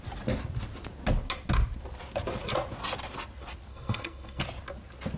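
Scattered knocks, taps and scrapes from a large wooden model railway baseboard being handled and pushed into place, with the sharpest knock a little under half a second in.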